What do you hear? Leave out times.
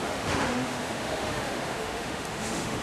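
Heavy rain falling steadily on a stone-paved courtyard.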